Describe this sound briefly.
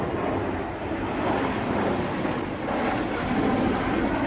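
Jet engine noise of F-22 Raptor fighters flying past.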